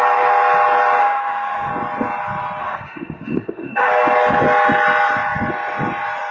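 Train horn sounding two long blasts of about three seconds each, every blast a steady chord of several tones, with a short gap between them.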